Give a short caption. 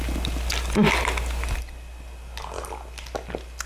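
A person sipping and swallowing an iced drink from a glass.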